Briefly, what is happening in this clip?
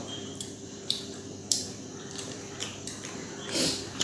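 People eating rice and curry by hand: scattered short clicks and chewing sounds, a few of them louder, over a faint steady hum.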